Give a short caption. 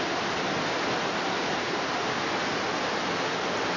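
Whitewater rapids of the Niagara River rushing over rocks: a loud, steady roar of churning water with small rises and falls.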